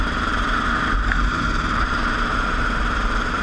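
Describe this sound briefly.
Freshly rebuilt Yamaha YZ250 two-stroke dirt bike engine under way on the road.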